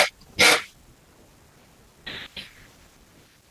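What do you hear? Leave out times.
Two pairs of short, forceful nasal exhalations, the double kapalbhati breaths of yoga breathwork.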